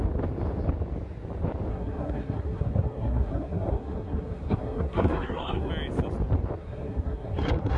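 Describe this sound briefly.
Strong gusty wind buffeting the phone's microphone on the open deck of a moving ferry: a heavy low rumble with frequent gusts.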